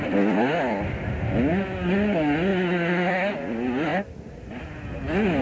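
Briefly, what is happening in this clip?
Motocross bike engines revving hard as riders take a jump, the pitch rising and falling with the throttle and holding steady for a while.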